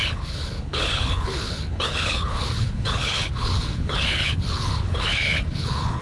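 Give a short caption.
Forceful, rhythmic deep breathing of a round of cyclic Wim Hof-style breathwork, in through the nose and out through the mouth.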